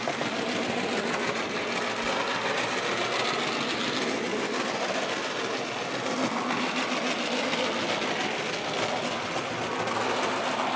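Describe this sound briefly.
Bachmann HO scale DeWitt Clinton model train running slowly around its track: a steady whir from the small electric motor in the tender, with a few faint clicks from the wheels on the rails.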